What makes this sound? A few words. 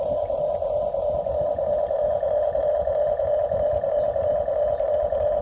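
RC excavator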